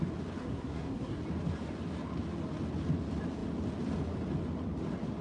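Steady rush of storm wind, heavy rain and tyres on a wet road, heard from inside a moving car's cabin.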